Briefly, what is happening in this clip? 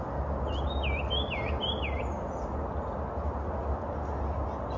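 Common iora singing.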